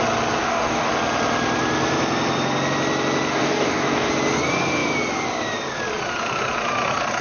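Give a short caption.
Cummins diesel truck engine idling.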